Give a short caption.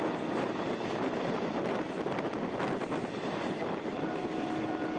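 Electric multiple-unit suburban train running at speed, heard from on board: a loud, steady rumble of wheels on rail with rushing wind.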